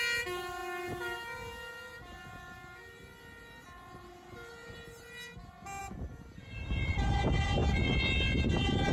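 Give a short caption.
Dutch fire engines' two-tone sirens switching steadily between a high and a low note.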